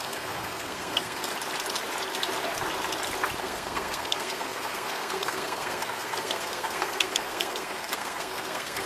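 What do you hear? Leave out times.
Steady summer rain falling, with many individual drops ticking on nearby surfaces.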